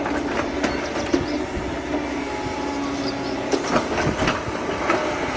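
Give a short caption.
Caterpillar M315 wheeled excavator at work: its diesel engine runs steadily under load with a whine that drifts up and down in pitch as the hydraulics move the boom and bucket. Scattered sharp clanks come from the bucket and linkage as it digs soil.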